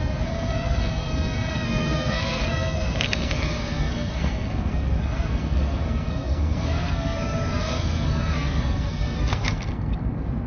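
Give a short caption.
Parrot Airborne Cargo minidrone's small electric motors and propellers whining in flight, the pitch wavering up and down as it manoeuvres.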